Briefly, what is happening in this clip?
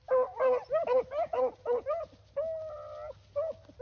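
A pack of hunting hounds baying in quick, repeated bays, several voices overlapping at times.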